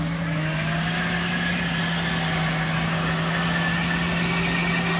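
A Nissan Patrol 3.3 six-cylinder and a Mitsubishi L200 2.5 TDI run hard at steady, high revs, with tyres spinning in loose dirt.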